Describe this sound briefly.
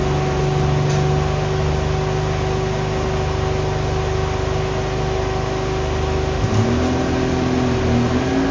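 Inside an Alexander Dennis Enviro200 single-deck bus under way: the diesel engine runs steadily.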